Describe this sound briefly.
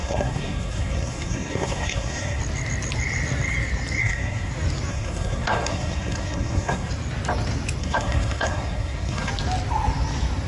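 Scattered sharp clicks and taps as macaques pick up and crack peanuts on a steel platform.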